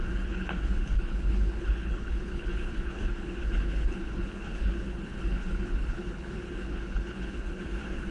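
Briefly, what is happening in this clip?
Wind buffeting on the microphone over the steady rumble of a bicycle rolling fast along a dirt trail, with a faint click now and then.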